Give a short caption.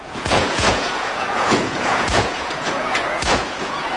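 Gunfire from bodyguards' guns fired wildly into the air: about ten sharp shots at uneven intervals, over the noise of a rally crowd.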